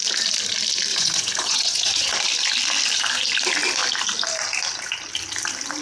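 Green chillies sizzling in hot oil in a steel kadai along with cumin and mustard seeds, a dense hiss with constant fine crackles. This is the tempering stage, just after the chillies hit the oil. The sizzle eases a little after about four seconds.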